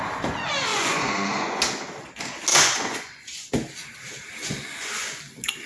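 A door squeaking on its hinges, followed by several sharp clicks and knocks as it is shut, the loudest about three seconds in.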